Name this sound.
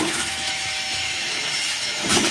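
drill pipe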